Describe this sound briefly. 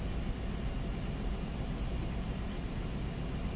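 Steady, loud machinery drone with no change in speed, heaviest in the low end, with a few faint clinks of metal pump parts and bolts being handled.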